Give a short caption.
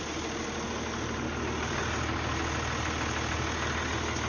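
A 5.9 L Cummins 12-valve inline-six turbodiesel in a 1990 Dodge Ram W250, fitted with a VE injection pump, idling steadily.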